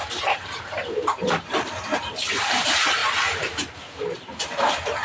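Pigs grunting and squealing in a pen, with water splashing as it is poured over them from about two and a half seconds in for roughly a second.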